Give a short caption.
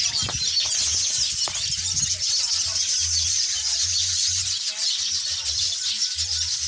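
A nesting colony of weaver birds chattering: many birds at once in a dense, continuous high-pitched chorus of short chirps.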